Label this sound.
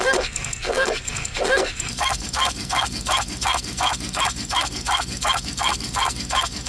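printer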